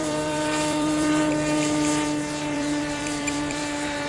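Electric motor and pusher propeller of a Sky Hunter RC plane in flight, making a steady buzzing drone.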